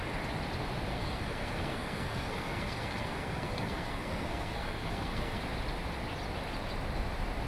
Waves, Birdsong
Binaural recordings
Sony PCM D100+ Soundman OKM II